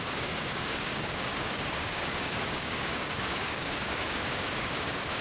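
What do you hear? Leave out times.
Mountain creek rushing over rocks, a steady loud hiss of whitewater.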